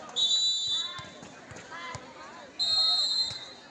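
Referee's whistle blown twice, each blast a steady shrill tone lasting under a second, about two and a half seconds apart, the official signal in volleyball that lets the server serve.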